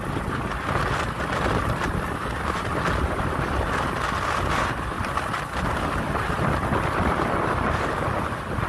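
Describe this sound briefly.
Wind buffeting the microphone during a motorbike ride on a dirt road, over the steady noise of the running bike and its tyres.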